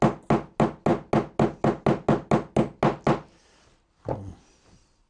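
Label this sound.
hammer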